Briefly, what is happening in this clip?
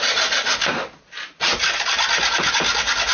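Fine-toothed hacksaw sawing through a bamboo cane: quick runs of rasping back-and-forth strokes broken by pauses.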